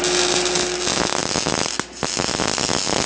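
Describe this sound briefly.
Steel tubing clanks sharply a few times as it is handled on a steel table.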